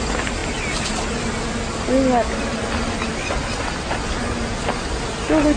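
Flies buzzing past in short passes with a wavering pitch, once about one and a half seconds in and again near the end, over a faint steady background noise.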